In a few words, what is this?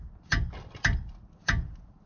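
mallet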